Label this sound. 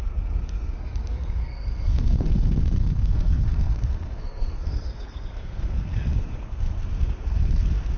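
wind noise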